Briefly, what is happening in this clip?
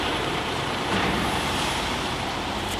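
City bus engine running close by, a steady engine and traffic noise with no letup.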